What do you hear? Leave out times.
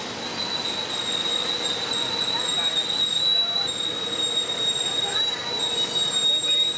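Busy street ambience of traffic and passers-by.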